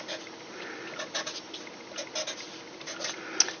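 Felt-tip Sharpie marker scratching on paper in a series of short, faint strokes as lines are drawn.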